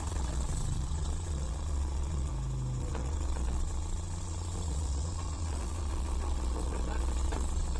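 Diesel engine of a Waryński K-406 excavator running steadily with a low drone, with a couple of faint clicks about two and a half seconds in and near the end.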